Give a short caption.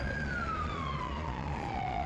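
Emergency vehicle siren in a slow wail.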